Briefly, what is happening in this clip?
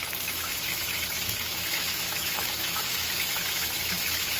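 Breaded chicken deep-frying in oil in a cast-iron skillet: a steady bubbling sizzle and crackle.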